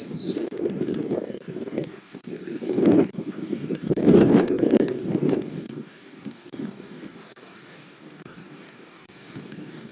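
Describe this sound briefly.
Wind gusting on the outdoor nest-cam microphone, with rustling and light knocks from the stick nest as the adult bald eagles move about.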